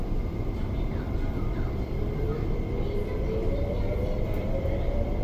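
MTR West Rail Line SP1900 (IKK) electric train heard from inside the carriage as it pulls away and accelerates: a steady rumble with a traction motor whine that rises steadily in pitch from about a second in, over a faint steady high tone.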